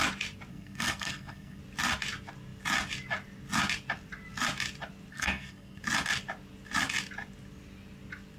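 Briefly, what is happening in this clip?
Kitchen knife chopping fresh dill on a wooden cutting board.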